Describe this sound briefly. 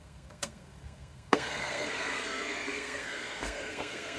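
Three sharp clicks of the boombox's buttons.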